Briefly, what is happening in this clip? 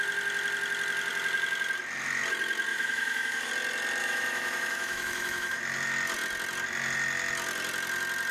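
Diesel fuel injection pump being driven on an electric test bench, its injectors firing into the graduated test glasses: a steady high whine with a fast chatter that shifts in tone a few times.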